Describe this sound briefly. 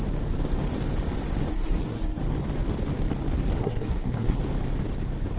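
Motorcycle engine running at road speed under heavy wind rush on the microphone.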